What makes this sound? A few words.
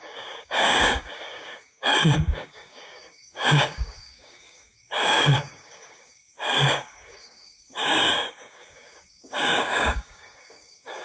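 breathing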